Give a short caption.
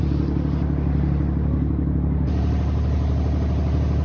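Engine of a small wooden passenger boat running steadily under way, a low, even drone, with water rushing along the hull.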